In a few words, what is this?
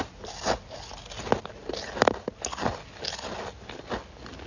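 ice eating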